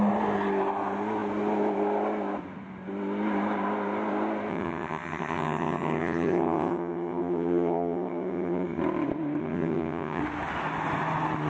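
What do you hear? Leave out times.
Hillclimb race cars driven flat out one after another. Their engines rev high and the pitch climbs and drops again and again through gear changes, with tyre squeal in the corners.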